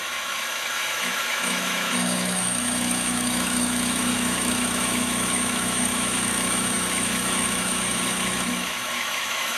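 Benchtop milling machine running, its end mill cutting a slot in a brass block: a steady mechanical whine with a thin high tone over it. It stops abruptly near the end, followed by a single click.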